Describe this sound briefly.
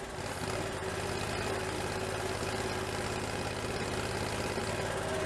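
Skid steer engine running steadily, heard close up from the operator's seat in the cab while the loader raises and tilts the grapple bucket.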